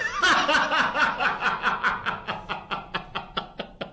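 A man laughing: a soft chuckle that breaks about half a second in into a long, loud fit of laughter, several quick bursts a second.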